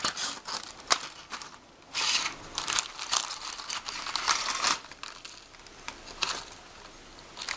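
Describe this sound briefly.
Dried meringue being broken apart on crinkling paper, a dense stretch of crunching and paper rustling.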